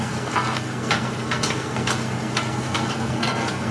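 Metal spatula scraping and tapping on a flat-top griddle, about twice a second, as fried rice is stir-fried and sizzles, under a steady low hum.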